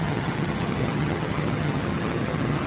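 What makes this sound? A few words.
waterfall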